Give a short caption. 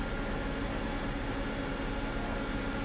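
Steady engine drone with a few constant hums, running evenly without change in speed.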